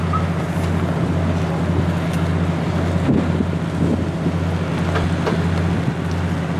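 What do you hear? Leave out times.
Steady low hum of an engine running, with an even throb.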